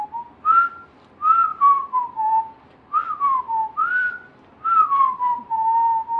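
A man whistling a tune in short phrases that slide down in pitch, the last one drawn out into a long held note.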